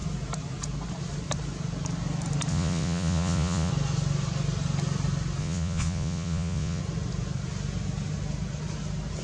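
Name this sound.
hum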